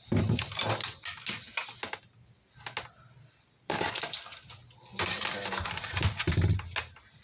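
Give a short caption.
Kitchen items being handled, clattering and knocking in irregular bursts with short quiet gaps between them.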